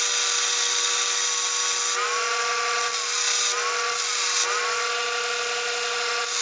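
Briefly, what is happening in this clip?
Belt grinder running while a forged steel knife blade is ground against the belt, giving a steady hum with a grinding hiss.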